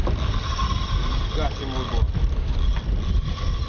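Wind rumbling on the microphone aboard an offshore fishing boat, over a steady engine hum.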